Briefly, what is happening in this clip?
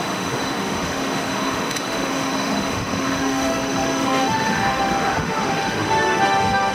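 Balloon swing ride's machinery running as the ride turns.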